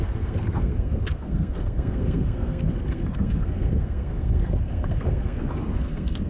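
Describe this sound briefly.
Wind buffeting the microphone: a steady low rumble, with a few faint scattered clicks.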